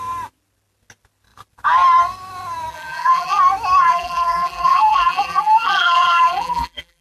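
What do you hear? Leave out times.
A cat's long, drawn-out meows with a wavering pitch, played from a 'talking cat' video on a laptop. They come in three stretches, each cut off suddenly by a short silence.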